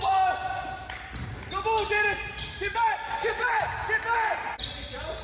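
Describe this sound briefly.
A basketball game in play on a hardwood gym floor: the ball bounces repeatedly and voices carry through the echoing hall.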